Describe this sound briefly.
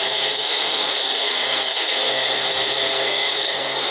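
Angle grinder abrading rust off a steel pipe, a continuous high-pitched grinding over the steady whine of the motor.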